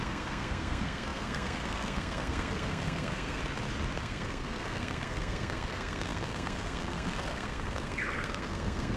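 Steady rain pattering on an umbrella overhead and on the wet street. Late on, a short falling chirp repeats about every second and a half.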